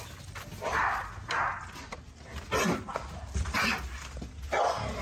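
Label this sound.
dog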